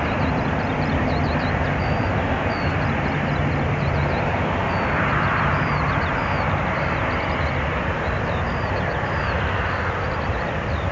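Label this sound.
jet engine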